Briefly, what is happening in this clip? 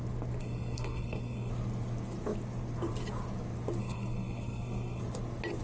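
Wooden spatula stirring and turning chicken and vegetables in a metal pan, with scattered clicks and scrapes against the pan and a light sizzle, over a steady low hum.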